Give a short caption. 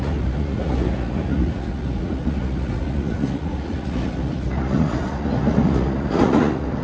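Electric local train running, heard from inside the carriage.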